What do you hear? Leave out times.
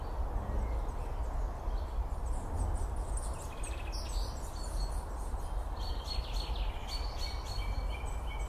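Wild birds chirping and calling, many short high calls scattered throughout, over a steady outdoor hiss and low rumble.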